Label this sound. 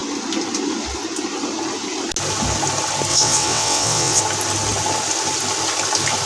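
deep frying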